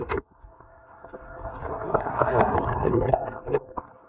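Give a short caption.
Muffled underwater sound picked up by a submerged camera: water noise and gurgling with many short clicks and knocks.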